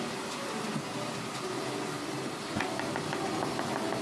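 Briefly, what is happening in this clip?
Chef's knife chopping an English cucumber on a white plastic cutting board.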